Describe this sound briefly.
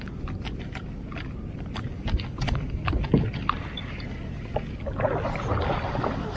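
A scatter of short clicks and light splashes at the water around a fishing kayak, where small snook are striking bait at the surface.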